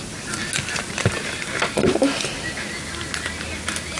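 Hands handling a duct-tape wallet: scattered light rustles and clicks, with one louder knock about two seconds in.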